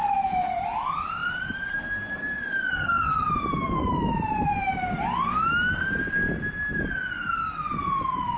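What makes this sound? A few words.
fire engine siren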